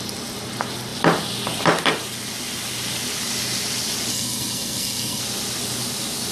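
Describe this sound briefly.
Baking soda reacting with citric acid and water in a test tube.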